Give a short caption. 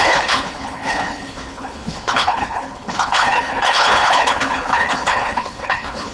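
Iron weight plates clanking and rattling on a barbell loaded with 315 lb during a back squat.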